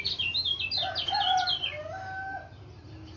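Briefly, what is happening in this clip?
Kecial kuning (yellow white-eye) calling.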